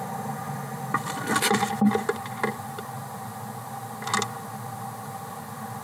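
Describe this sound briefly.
Barn owl's talons scraping and knocking on the wooden nest box as it moves through to the entrance hole.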